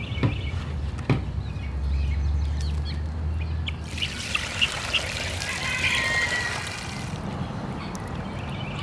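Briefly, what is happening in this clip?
Fermented cedar-water liquid poured from a plastic bucket through a cloth shirt into another plastic bucket, splashing and trickling as it strains.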